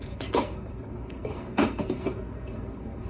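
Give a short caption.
A spoon and a small cornstarch container clicking and tapping as the powder is scooped and the container handled.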